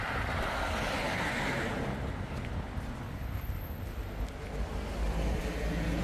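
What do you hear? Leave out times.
Wind buffeting the microphone with a ragged low rumble, over the noise of street traffic.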